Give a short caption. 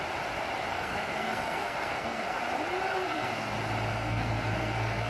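River rapids rushing steadily, with the faint whine of a Pro Boat radio-controlled jet boat's motor rising and falling in pitch as it runs through the riffle.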